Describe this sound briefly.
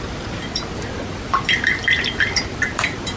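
Drops of strained sunflower-seed liquid falling from a sieve into the liquid in a pot.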